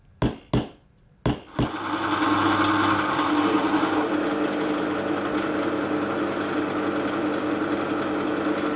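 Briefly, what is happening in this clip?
A small hammer tapping about a dozen times in quick succession on a Rocklite Ebano fretboard.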